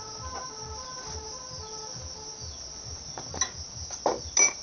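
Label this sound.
rooster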